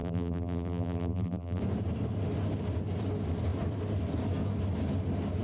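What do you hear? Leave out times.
Streetcar running along its track, heard from just outside its window: a steady, loud low drone of motors and wheels on rail, mixed with running noise.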